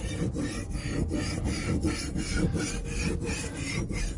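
Steel kitchen knife blade stroked back and forth on a wet sharpening stone: a steady rasping scrape, about three strokes a second, grinding one side of the edge until a burr forms along its length.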